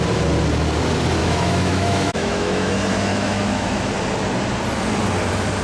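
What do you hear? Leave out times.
Ferrari F430 V8 engines idling in slow traffic.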